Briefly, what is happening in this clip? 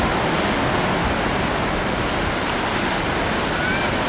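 Wind gusting over the microphone with an irregular low rumble, over a steady wash of choppy river water.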